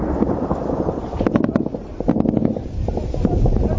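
Outdoor field recording with a heavy low rumble of wind on the microphone, broken by quick clusters of sharp cracks about one and a half seconds in and again just after two seconds.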